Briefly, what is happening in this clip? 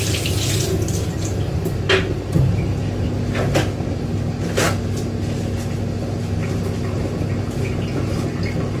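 Kitchen tap running into the sink while a utensil is washed.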